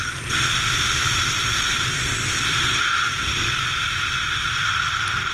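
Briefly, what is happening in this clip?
Loud, steady rush of high-speed airflow over the pilot's camera during a fast, low speedflying run, with a steady whistling tone in the rush.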